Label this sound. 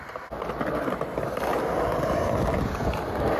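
skateboard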